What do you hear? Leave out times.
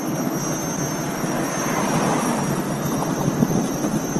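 Steady rush of wind on the microphone and tyre rumble from a KingSong 16S electric unicycle rolling along the street, with a thin steady high whine.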